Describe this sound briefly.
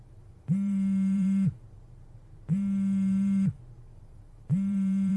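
Smartphone vibrating with an incoming call.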